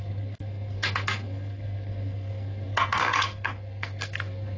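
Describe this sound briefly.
Wooden toy pieces and stacking rings clicking and clacking as they are handled, set into a wooden shape-sorting board and slid onto its pegs: scattered sharp clicks at an irregular pace, with a few louder clusters of clacks. A steady low hum runs underneath.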